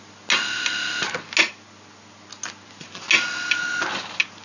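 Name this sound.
servo motor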